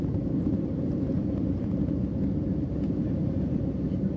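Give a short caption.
Boeing 757's twin Pratt & Whitney PW2037 turbofans at takeoff thrust, heard inside the cabin over the wing during lift-off and the initial climb: a loud, steady, deep rumble with a constant hum on top.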